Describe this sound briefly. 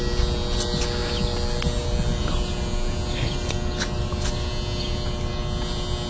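Steady electrical hum from metal halide floodlights warming up just after switch-on, with a few faint ticks.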